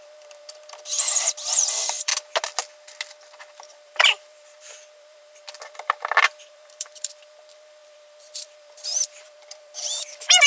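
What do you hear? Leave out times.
Wooden model parts and hand tools being handled on a workbench during assembly: scattered clicks and knocks of wood on wood.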